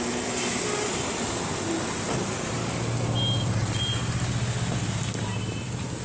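A small vehicle's engine running, with steady road and tyre noise on a wet road; the low engine hum grows stronger about two and a half seconds in, and two short high beeps sound near the middle.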